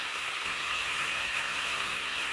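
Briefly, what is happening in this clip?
Strumyk Tosia silage bale wrapper running: the turntable turns a bale while stretch film is drawn off the pre-stretch rollers. Steady, even mechanical sound with no break.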